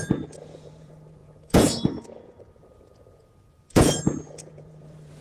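Three shots from a Taurus Poly Protector .357 Magnum revolver, about two seconds apart, each followed by the ring of a struck steel target.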